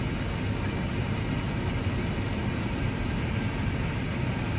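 Steady low rumble with a hiss of air: the background noise of a powered-up Airbus A320 flight deck on the ground.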